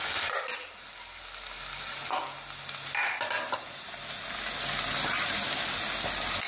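Spiced gravy sizzling in a hot pressure cooker, with a metal spoon scraping and clinking against a bowl and the cooker: a handful of sharp clinks over the steady sizzle.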